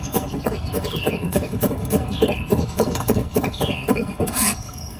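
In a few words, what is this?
knife chopping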